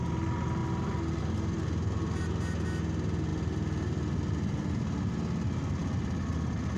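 Steady engine and road noise of a moving vehicle, heard from on board while it drives at a constant pace.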